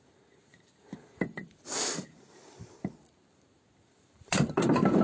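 Firewood being split and handled for lighting a wood stove: scattered wooden knocks and a short scraping rush, then a loud clatter of rapid knocks and clinks near the end.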